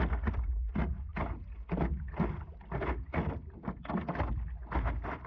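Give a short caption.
Water splashing and sloshing against a stand-up paddleboard as it is paddled across choppy river water, with a heavy low rumble over it.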